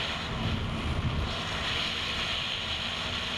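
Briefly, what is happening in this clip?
Dirt bike engine running at road speed under the rider, its pitch rising and falling a few times as the throttle changes.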